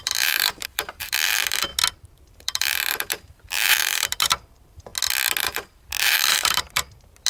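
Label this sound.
swing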